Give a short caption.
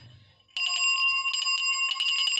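Small puja hand bell rung rapidly and continuously.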